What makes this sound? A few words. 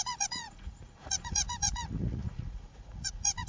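squeaky toy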